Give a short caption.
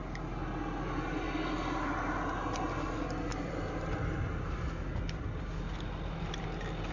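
Tow truck engine idling steadily.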